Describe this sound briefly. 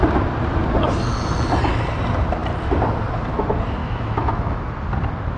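Wind buffeting an action camera's microphone: a steady, heavy low rumble.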